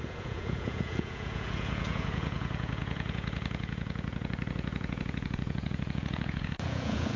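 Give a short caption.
Motorcycles riding one after another through a tight hairpin bend, their engines revving up and down as they lean through and accelerate out; one of them is a Suzuki GSX-R sport bike. The engine sound changes abruptly several times where separate passes are joined.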